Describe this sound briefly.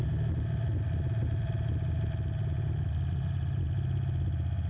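A 5-litre inboard racing hydroplane's V8 engine runs steadily, heard from on board.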